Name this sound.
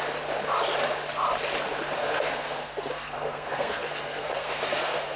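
elephant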